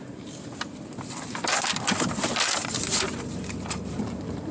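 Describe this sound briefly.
Steady low rumble of a car's cabin while it rolls slowly across a parking lot.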